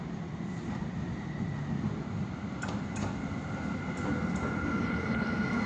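SU160 diesel locomotive hauling a passenger train into a station and passing close by, its engine running and growing louder as it draws level. A few sharp clicks of wheels over rail joints come from about two and a half seconds in, under a steady high squeal from the brakes as the train slows to stop.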